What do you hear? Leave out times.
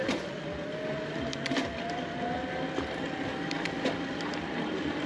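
Electric bicycle conversion kit's motor whining, its pitch rising slowly as the bike gathers speed, over steady road and traffic noise. Sharp clicks and knocks from the bike come here and there.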